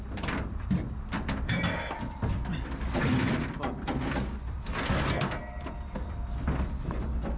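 A car tire being shoved and wedged into a pickup truck bed: irregular knocks and clunks, with three longer scraping rubs as it slides against the bed and the load, over a steady low hum.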